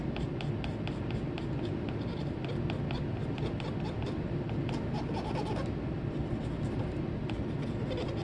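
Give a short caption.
Cotton swab scrubbing a circuit board around the bare pads of a removed QFP chip: a dry scratching that comes and goes in short runs over a steady low hum.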